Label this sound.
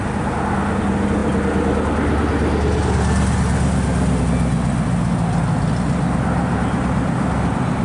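car engine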